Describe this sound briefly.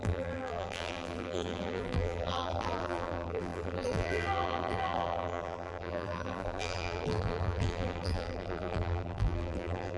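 Volleyball bouncing and being struck, short sharp knocks on a hardwood gym floor, among players' indistinct chatter, all echoing in a large gymnasium.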